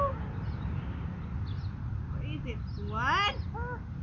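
A young child's voice: a short, rising wordless call about three seconds in, followed by a couple of faint shorter ones, over a steady low outdoor rumble.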